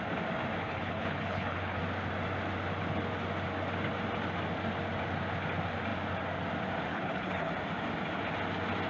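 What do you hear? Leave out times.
Tracked corn combine harvester running steadily, its engine holding an even low hum throughout.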